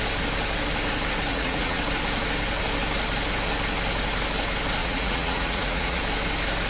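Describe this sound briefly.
A steady mechanical drone from a running machine, unchanging in level and pitch throughout.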